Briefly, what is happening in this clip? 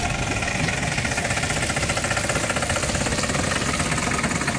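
Steady rush of water flowing along a stone-lined irrigation canal fed by a wooden water wheel.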